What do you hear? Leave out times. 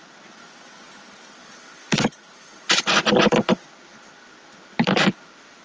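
Sharp clicks and knocks over a faint steady hum.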